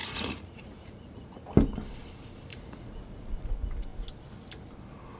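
A sip of iced coffee from a stainless steel tumbler at the start, then a single sharp thump about one and a half seconds in. After that come faint scattered clicks and low handling rumbles as the tumbler is lowered.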